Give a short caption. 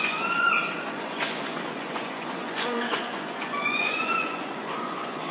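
A steady high-pitched insect drone, with short rising chirping calls over it and a few sharp high squeaks.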